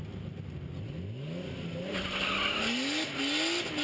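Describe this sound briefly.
Nissan S14's RB20 straight-six engine running and being revved up and down, with quick climbs and drops in revs.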